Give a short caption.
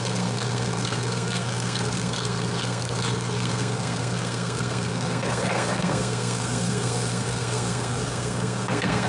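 Snow peas sizzling steadily in butter in a frying pan. A few short, louder bursts come from the peas being moved about in the pan.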